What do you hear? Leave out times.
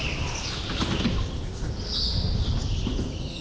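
A go-kart being driven on the track, heard from the kart itself: a steady low rumble of engine and wind buffeting.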